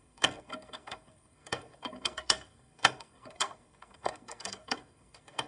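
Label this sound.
ratchet spanner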